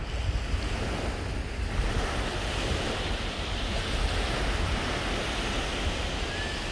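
Steady wash of surf on a beach, with light wind buffeting the microphone.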